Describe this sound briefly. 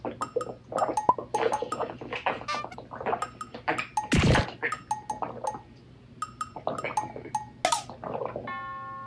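Large plastic water bottle being handled and drunk from, its thin walls giving off irregular crinkling clicks.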